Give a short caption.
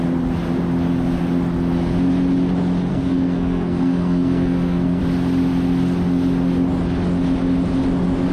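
Jet ski engine running steadily at speed, an even droning hum, with water spray rushing against the hull.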